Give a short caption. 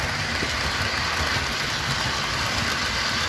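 Model train running on sectional track: the steady whir of the locomotive's small electric motor and its wheels rolling on the rails.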